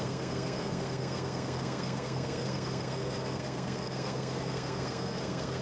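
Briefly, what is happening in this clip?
Volga hydrofoil motorboat running fast up on its foils: a steady engine drone with a thin high whine over the rush of water and spray off the hull.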